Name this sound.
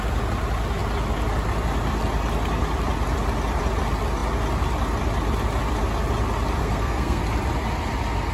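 fire truck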